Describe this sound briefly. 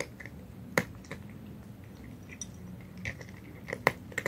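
A cat chewing dry kibble: faint, irregular crunches as the pellets break between its teeth.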